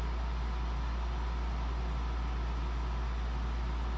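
Steady low mechanical hum with no distinct clicks or knocks.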